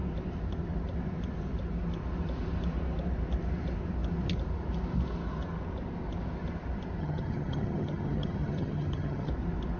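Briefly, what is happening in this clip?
Steady low rumble inside a broken-down car as it is pushed slowly along the road, its tyres rolling on the tarmac. A few sharp clicks or creaks come through now and then.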